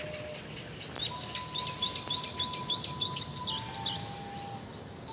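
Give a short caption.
A distant ocarina playing slow, held single notes, pure in tone.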